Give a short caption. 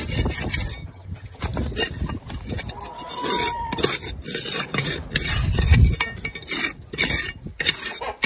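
Irregular scraping and rubbing strokes of caked dirt being scraped off a tractor.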